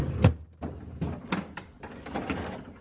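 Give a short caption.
Groceries being put away in a refrigerator: plastic produce bags rustling and the crisper and freezer drawers sliding and knocking, a string of sharp thunks and clatter.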